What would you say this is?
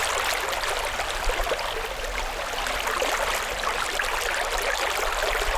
Soundscapes > Nature
FX River 05 Pans
Recorded at Jacobsburg State Park in PA.
babbling, brook, creek, flowing, river, water